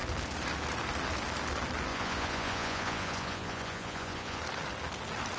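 Heavy rain falling steadily on a wet paved street, an even hiss.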